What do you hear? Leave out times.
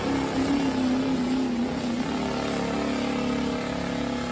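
Chevrolet Silverado pickup's Duramax diesel engine running hard at high revs under full load, dragging a truck-pulling sled.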